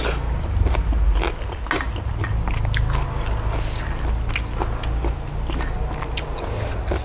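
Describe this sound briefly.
A person chewing and crunching food close to a clip-on microphone.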